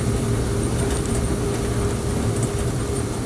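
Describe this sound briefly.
Steady running noise of an electric train heard from inside the driver's cab: a low hum with a faint steady whine over wheel-on-rail rumble.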